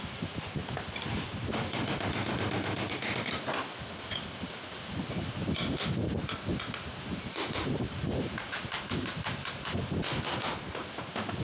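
Metal clicks, clinks and knocks as the end cover is fitted onto an electric motor's stator housing and its fastenings are turned down. About one and a half seconds in there is a quick run of even clicks, roughly ten a second, lasting under two seconds, and short clusters of clicks follow later.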